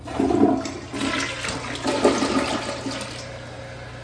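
Delta tank toilet flushing. The water rushes in about a third of a second in, swells again about two seconds in, then eases off, over a steady low hum.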